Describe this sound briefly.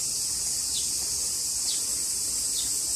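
Cicadas buzzing in a steady, high-pitched chorus.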